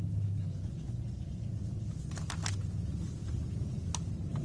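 Paper crackling as a printed warranty card and leaflet are handled, a few quick crinkles about two and a half seconds in and again near the end, over a steady low rumble.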